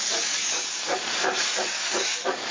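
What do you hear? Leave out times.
1908 GWR steam rail motor No. 93 pulling away, with a loud, steady hiss of steam.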